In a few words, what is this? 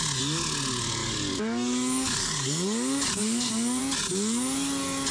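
snowmobile engine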